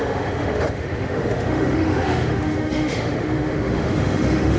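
Motorcycle riding through town traffic: steady engine and road rumble, with a brief high-pitched tone about three seconds in.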